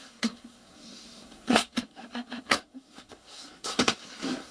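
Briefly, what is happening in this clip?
OSB boards being handled and fitted together into a box on a workbench: irregular wooden knocks, clatter and scraping of board against board.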